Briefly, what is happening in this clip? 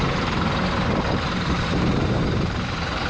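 New Holland TD100D tractor's diesel engine running steadily at idle.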